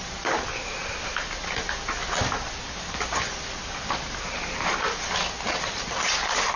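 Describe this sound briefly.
Cardboard packaging being opened by hand: scattered light clicks, scrapes and rustles as the box is pulled open and its inner tray and pouch slid out.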